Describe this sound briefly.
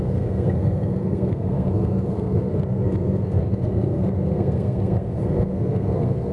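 Steady cabin noise inside an Airbus A321 on approach to landing, heard over the wing: engine drone with rushing airflow and a steady low hum.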